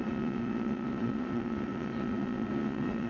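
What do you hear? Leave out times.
Airbus A320-214's CFM56-5B turbofan engines heard from inside the cabin during the climb: a steady drone with a strong low hum and a few fainter higher tones over a constant rush of air.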